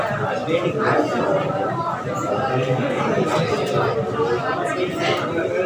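Indistinct talking, with several voices overlapping like classroom chatter.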